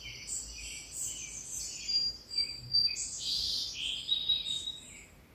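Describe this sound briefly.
Forest birds chirping and calling in quick, overlapping high-pitched phrases and short whistles, the ambient soundtrack of a cat TV wildlife video played through a TV soundbar.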